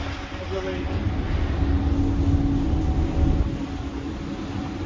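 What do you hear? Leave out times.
Ferry running, with a steady low engine hum under a rough, fluctuating rumble of wind on the microphone.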